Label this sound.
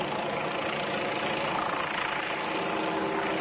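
engine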